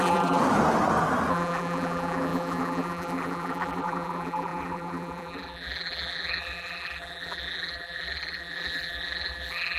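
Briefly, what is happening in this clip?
A loud spring night chorus of frogs and toads: a long steady trill that breaks off and starts again, over a fast row of short rising peeps and scattered short trills.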